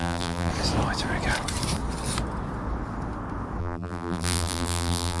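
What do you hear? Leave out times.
Steady low rumble on the body-worn camera's microphone, with scattered light scrapes and clicks from a carbon fishing pole being handled.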